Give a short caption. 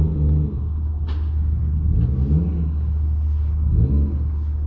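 Calico cat purring close to the microphone while being stroked.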